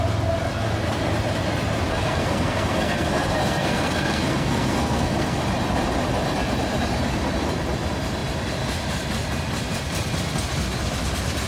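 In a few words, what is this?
freight train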